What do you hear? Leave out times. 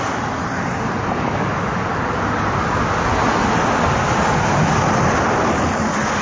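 Everett Railroad No. 11, a 1920 ALCO 2-6-0 Mogul steam locomotive, approaching under steam, giving a loud, steady working noise.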